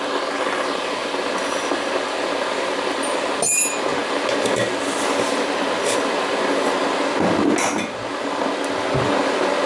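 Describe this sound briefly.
Crockery and cutlery clinking and knocking as a plate and a mug are set down on a kitchen worktop.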